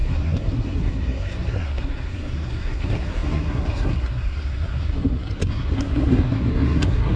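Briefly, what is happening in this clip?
Steady low wind rumble on the microphone and tyre rumble from a mountain bike riding a dirt forest trail, with a few short clicks and rattles from the bike over bumps.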